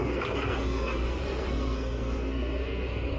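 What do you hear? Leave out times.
Kobelco SK200 hydraulic excavator's diesel engine running steadily under load.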